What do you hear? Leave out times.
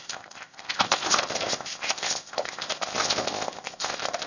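Plastic film wrapper of a packaged chocolate cake crinkling as it is handled and pulled open at its crimped end seal.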